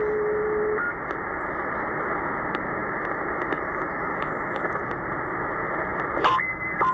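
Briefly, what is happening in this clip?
Tecsun PL-990x shortwave receiver in upper sideband mode being tuned down the band: steady static hiss through its speaker, with short whistling carrier tones that change pitch and drop out as the frequency moves, and faint clicks.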